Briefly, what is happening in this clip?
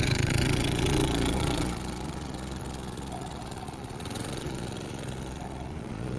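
Small gasoline engine of a vintage go-kart running as the kart is driven, its pitch rising and falling with the throttle. The sound changes abruptly a few times.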